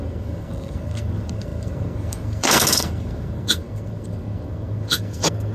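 Small stainless-steel wire pieces clinking on a steel worktable while being worked with pliers: one loud metallic clatter about two seconds in, then three short sharp clicks.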